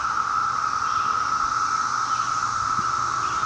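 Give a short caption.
Chorus of Brood V periodical cicadas: a steady, unbroken droning hum from many males calling for mates.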